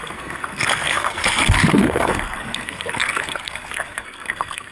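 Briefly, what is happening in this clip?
Whitewater rapids churning and splashing over a kayak, heard through a GoPro housing that is swamped and goes under the water.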